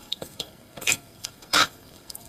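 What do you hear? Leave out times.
Close-miked biting and chewing of brittle grey slate-like mineral pieces.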